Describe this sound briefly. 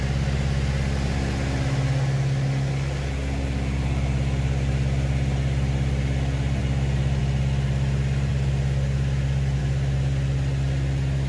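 Beechcraft 18's twin radial engines droning steadily in flight, heard from inside the cockpit.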